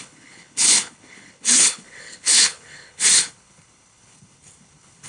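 Five quick brushing swipes, evenly spaced about three-quarters of a second apart, as soot is dusted off a bed.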